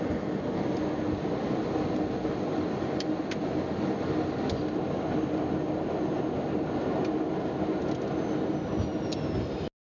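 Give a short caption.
Steady cockpit noise of an airliner rolling along the runway just after touchdown: engine and airframe rumble with a low hum and scattered light clicks and rattles.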